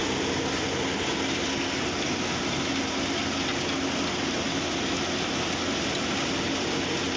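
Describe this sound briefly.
Massey Ferguson 240 tractor's three-cylinder diesel running steadily under load, driving a belt-powered thresher that is threshing sesame plants. It makes one continuous mechanical drone that hardly changes.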